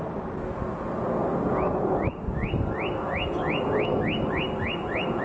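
Jet engines of a climbing twin-engine airliner rumbling overhead. From about one and a half seconds in, a rapid run of short rising chirps, about three a second, sounds over the rumble.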